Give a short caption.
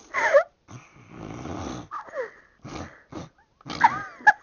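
A young woman imitating a rhino with her voice: about ten short, separate noises, rough breathy blasts mixed with brief high squeaky cries that bend up and down in pitch, with short gaps between them.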